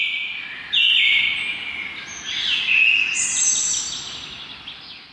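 Birdsong: a series of high trills at several pitches, overlapping one another, loudest about a second in and fading out near the end.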